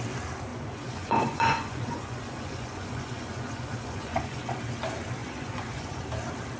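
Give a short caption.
Wooden spatula stirring chopped vegetables in a pan as they fry, with scattered short knocks and scrapes against the pan over a faint, steady sizzle.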